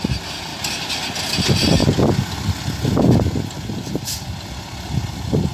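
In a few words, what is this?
truck engine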